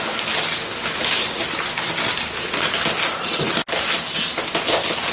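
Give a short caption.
Thin unlined leather gloves rubbing over a leather cap and bare skin.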